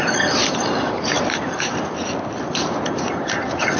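Spinning reel being wound in, its gears and handle ticking in quick, irregular clicks over a steady background hiss.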